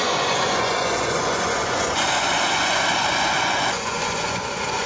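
Steady roaring rush of strong wind buffeting the microphone, its tone shifting abruptly about one and a half and three and a half seconds in.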